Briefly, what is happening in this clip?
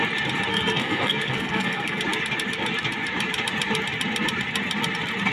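Railway track-inspection trolley running along the rails: a steady mechanical rumble of its wheels and running gear.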